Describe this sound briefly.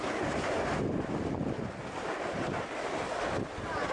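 Wind buffeting the microphone over steps crunching through packed snow.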